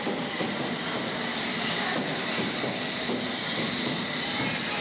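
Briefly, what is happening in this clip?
London Underground S Stock train running slowly along the platform, wheels clicking over rail joints with some wheel squeal, and a whine that slowly falls in pitch as the train slows.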